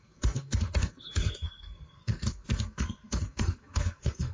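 Computer keyboard typing a password: about twenty quick key clicks with a brief pause about one and a half seconds in.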